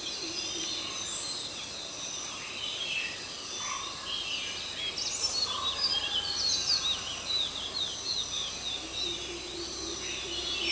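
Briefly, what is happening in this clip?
Forest ambience: many birds chirping and trilling, over a steady high insect drone.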